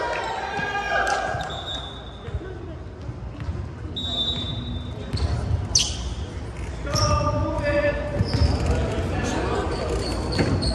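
A volleyball bouncing a few times on a hardwood gym floor, with short high squeaks and players' voices calling out, all echoing in a large hall.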